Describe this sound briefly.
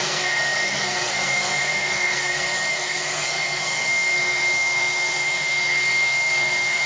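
Airliner engines running at an airport.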